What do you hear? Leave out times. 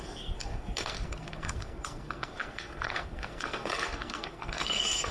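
Clear plastic blister packaging being worked open, crackling and clicking, as small steel circular saw blades inside it clink against each other and onto a wooden table.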